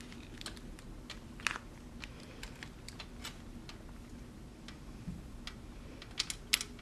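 A spatula scraping and tapping melted fudge mixture out of a metal saucepan into a foil-lined pan: irregular light clicks and scrapes, with a cluster of louder taps about six and a half seconds in.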